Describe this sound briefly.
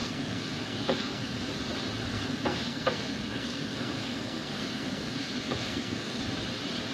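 Ground pork sizzling in a stainless steel saucepan as it is stirred with a spatula: a steady frying hiss, with a few sharp taps of the spatula against the pan.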